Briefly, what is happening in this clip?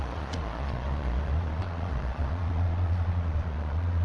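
A motor vehicle's engine running nearby.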